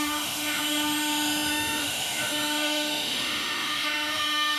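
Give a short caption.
CNC router spindle running with a V-bit, carving grooves into a wood board: a steady high whine with the hiss of the cut, level throughout.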